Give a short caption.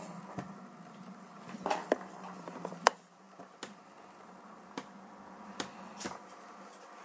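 Scattered clicks and knocks of hard plastic parts on a Fisher-Price toy playhouse being handled, over a low steady hum.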